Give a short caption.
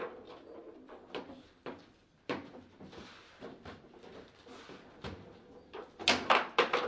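Foosball being played: the ball and the rod-mounted players knock and clatter against each other and the table walls in scattered bursts of sharp hits with short lulls between.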